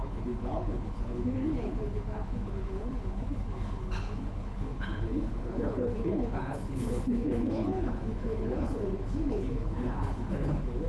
trattoria alla nuova speranza, castello 145, venezia